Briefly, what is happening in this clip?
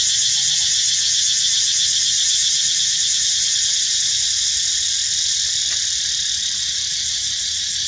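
Steady, dense shrill chorus of insects.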